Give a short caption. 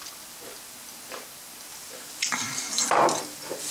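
A person sipping and swallowing tea from a glass mug, faint small mouth and swallowing sounds.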